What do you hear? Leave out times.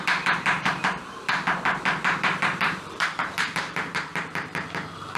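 A mallet striking a wooden chisel held on a person's towel-covered lower back.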